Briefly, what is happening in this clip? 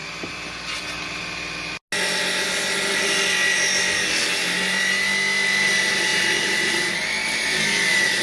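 Circular saw mounted under a homemade table saw running with a steady high whine while its blade rips a sheet of film-faced plywood pushed along the fence.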